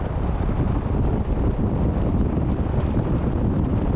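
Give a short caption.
Steady wind buffeting the microphone, a low rumbling rush, over the wash of the open sea.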